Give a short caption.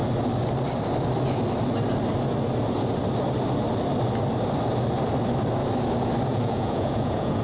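Steady, loud rushing air of an indoor skydiving vertical wind tunnel in operation, a deep even rumble with no break.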